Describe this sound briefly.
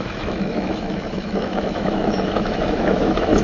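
Santa Cruz Heckler mountain bike riding down a dirt forest trail: steady tyre noise over the ground, with frequent knocks and rattles from the bike over bumps.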